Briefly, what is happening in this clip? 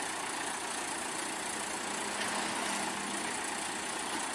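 Combine harvester's engine running steadily.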